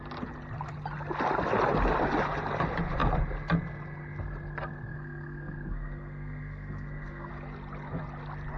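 Rustling and scraping of fishing gear being handled in a small john boat for about two seconds, then a couple of sharp knocks. A steady low hum and a steady high drone run underneath.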